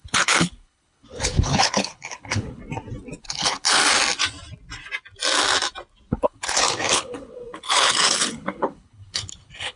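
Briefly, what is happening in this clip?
Dry tearing and crinkling in short bursts as the paper lid of a cup of instant ramen is peeled off and crisp sheets of seasoned laver (gim) are torn into the noodles.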